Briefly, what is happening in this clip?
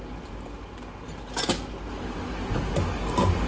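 Stainless-steel tea canister being opened by hand: a few sharp metallic clicks and light scrapes as the cap and inner lid come off.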